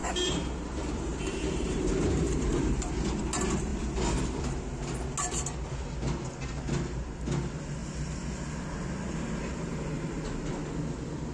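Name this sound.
traffic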